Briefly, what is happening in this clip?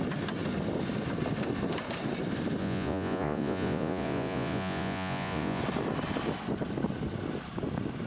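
Case 4.5-litre four-cylinder turbo diesel of a 2012 Case 580 Super N backhoe, running steadily while the backhoe boom and bucket are worked.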